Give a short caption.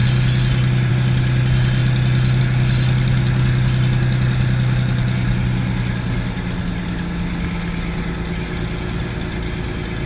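P-51D Mustang's Packard Merlin V-12 running at low power while taxiing, heard from inside the cockpit.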